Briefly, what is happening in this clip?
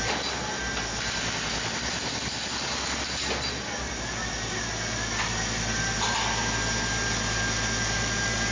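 Hydrodemolition robot's high-pressure water jet blasting spalled concrete out of an overhead slab.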